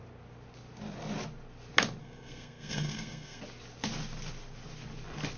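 Clear plastic shrink wrap crinkling and rustling as it is pulled off a cardboard box, in short scrapes about once a second, with a sharp snap about two seconds in.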